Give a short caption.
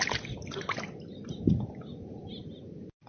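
Snakehead fish flapping and wriggling in shallow muddy water: scattered wet slaps, sloshes and drips.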